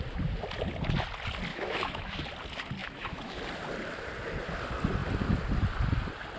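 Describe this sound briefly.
Small waves lapping and washing up over a sandy shore, with wind buffeting the microphone.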